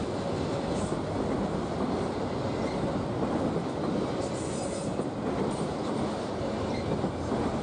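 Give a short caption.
Union Pacific diesel freight train approaching and passing: the locomotives' engine drone grows louder.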